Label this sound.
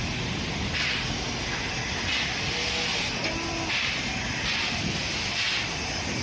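steam locomotive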